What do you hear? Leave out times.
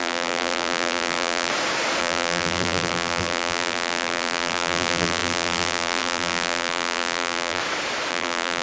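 Hurricane wind and heavy wind-driven rain: a steady, loud rushing hiss of rain and wind through the trees.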